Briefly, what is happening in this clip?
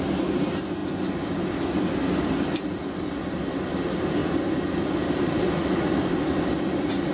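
Wood fire in a small brick furnace burning hard under forced air from a jumping castle blower.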